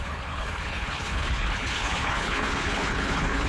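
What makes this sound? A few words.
freight train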